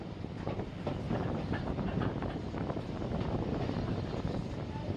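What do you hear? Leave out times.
A heritage train's passenger carriage running along the line, heard from its window: a steady rumble of wheels on rail with many quick clicks and rattles.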